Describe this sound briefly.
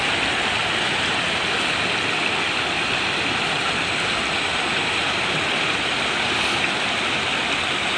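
Steady, even hiss of running floodwater and rain.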